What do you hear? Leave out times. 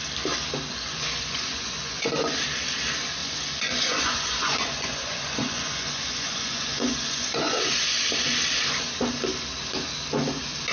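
Chicken pieces frying in spice paste in an aluminium pot, sizzling steadily while a metal spatula stirs and scrapes against the pot, with irregular knocks and scrapes throughout. This is the bhuna stage, the chicken being browned in the masala before the pot is covered.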